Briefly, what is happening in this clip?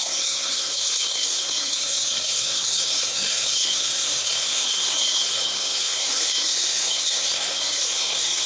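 Horizontal band sawmill running with its band blade cutting lengthwise through a log: a steady high hiss with a faint whine that grows slightly louder as the cut goes on.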